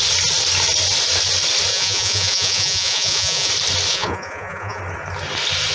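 Sliced onions sizzling in hot oil in an aluminium cooking pot as they are scraped in off a plate: a steady frying hiss with fine crackles that eases off briefly about four seconds in.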